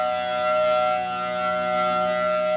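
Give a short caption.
Federal Signal Thunderbolt 1003 rotating siren sounding a steady full-alert tone.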